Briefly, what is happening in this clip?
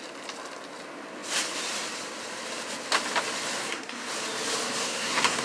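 A plastic shopping bag rustling, with scattered sharp clicks and knocks as things are handled.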